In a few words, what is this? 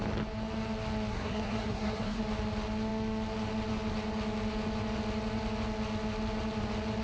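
drone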